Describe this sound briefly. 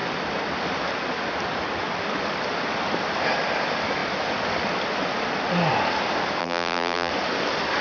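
River water rushing over shallow riffles, a steady rush that grows gradually louder as the microphone nears the bank. A few sharp clicks sound over it.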